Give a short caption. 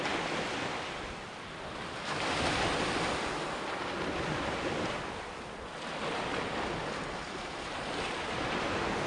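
Sea waves breaking and washing up a sandy beach.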